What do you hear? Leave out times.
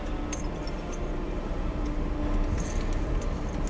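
Low steady rumble heard from inside a car creeping across a ferry's enclosed car deck, with scattered light clicks and clinks.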